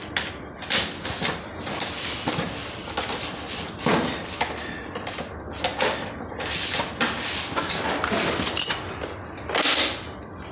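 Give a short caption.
Aluminium poles of a folding camping table frame clicking and clacking against each other and into their joints as the frame is unfolded and set up, in irregular sharp clicks and knocks.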